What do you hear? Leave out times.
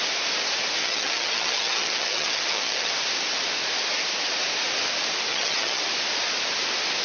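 Whitewater churning through a river hole: a loud, steady rushing with no breaks.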